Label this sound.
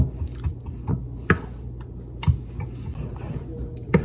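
spoon stirring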